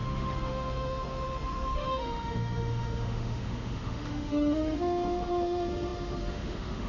Brandenburger Tor, Berlin - one of the ways